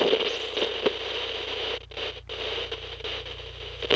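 Crackling, hissing static noise effect with scratchy clicks. It thins out about halfway through, then swells into a louder burst of glitchy static near the end.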